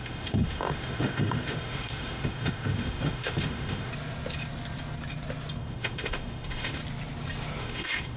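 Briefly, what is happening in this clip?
Scattered clicks, light knocks and brief rattles of short copper pipe pieces and brass fittings being handled on a tabletop, over a low steady hum.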